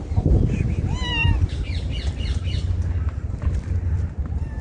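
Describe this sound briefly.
Kitten meowing.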